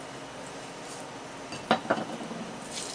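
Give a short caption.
Kitchen knife filleting a large red sea bream on a wooden board.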